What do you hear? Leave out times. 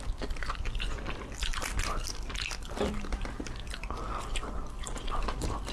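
Cooked shellfish shells crackling and snapping as they are pulled apart and peeled by hand, with close-up crunching and chewing, in irregular bursts of sharp clicks.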